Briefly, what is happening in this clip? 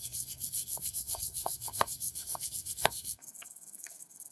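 Hand wire brush scrubbing a rusty forged hammer head in liquid.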